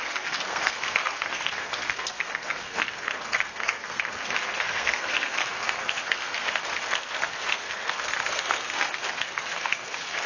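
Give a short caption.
Applause from an audience of many people clapping steadily.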